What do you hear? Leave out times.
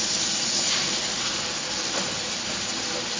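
Liver frying in oil in an aluminium pot: a steady sizzle, with a few sharp clicks of the spatula against the pot.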